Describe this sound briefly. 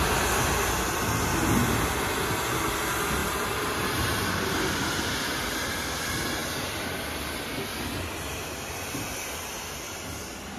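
Steam locomotives hissing steam while a steam train runs past on the rails.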